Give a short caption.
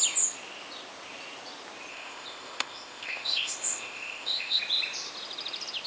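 Several songbirds singing and calling in the trees: bursts of fast trills, short chirps and high whistled notes coming and going throughout.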